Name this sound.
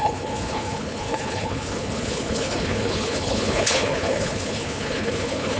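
factory machinery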